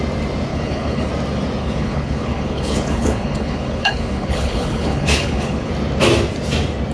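A ceramic soup spoon and chopsticks clink against a ceramic ramen bowl, with one sharp ringing clink about four seconds in and a few shorter sounds after it. A steady low hum of the shop runs underneath.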